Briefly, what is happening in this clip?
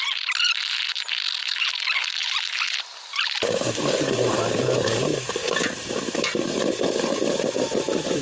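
A steel ladle stirs and scrapes around a metal pot of chicken curry gravy cooking over a wood fire, with many small clinks and scrapes over a sizzle.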